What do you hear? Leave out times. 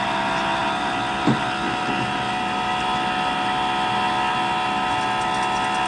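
Anajet mp5i direct-to-garment printer running a machine cycle.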